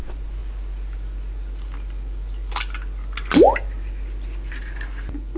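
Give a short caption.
Light clicks, taps and sharp knocks of glass and utensils as milk, an egg and vanilla are added to a glass measuring jug.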